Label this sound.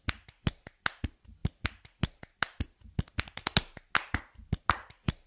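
clicks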